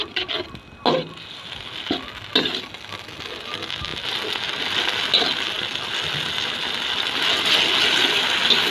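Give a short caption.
Metal spatula scraping and knocking against a wok while stir-frying sardines in chilli sambal, with sharp clicks scattered through the first two-thirds.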